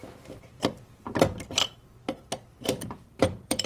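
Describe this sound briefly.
Steel wrench clinking and knocking against nuts and the aluminium case of a Harley-Davidson 4-speed transmission as the nuts are tightened back down.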